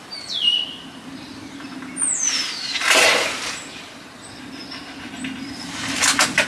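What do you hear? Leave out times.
Small birds chirping, with high whistles that slide down in pitch, over scraping and tapping from marking out a plywood van floor.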